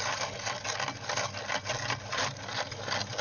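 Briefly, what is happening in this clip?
Plastic lollipop wrappers crinkling and tearing as hard-candy lollipops are unwrapped.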